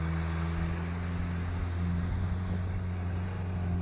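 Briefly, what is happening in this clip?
Toyota LN167 Hilux's 5L four-cylinder diesel engine driving through shallow floodwater.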